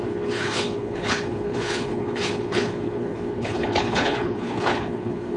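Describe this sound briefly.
Table knife scraping mayonnaise across a slice of toasted bread, a run of short rasping strokes.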